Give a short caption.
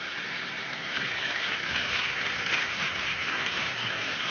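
Battery-powered TrackMaster Duchess toy engine running on plastic track.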